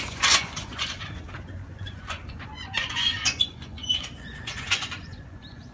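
Irregular rustling and scuffing, like quick footsteps and movement over a dirt path with fallen dry leaves, coming in uneven bursts. A faint thin steady whistle sounds in the last second or so.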